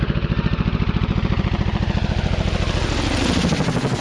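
Chinook tandem-rotor helicopter passing low overhead: rapid, even thumping of the rotor blades over the turbine noise, the pitch dipping as it goes over near the end.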